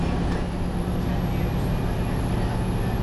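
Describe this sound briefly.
Inside the cabin of a moving 2003 Gillig Phantom transit bus: a steady, loud drone of the engine, drivetrain and road noise.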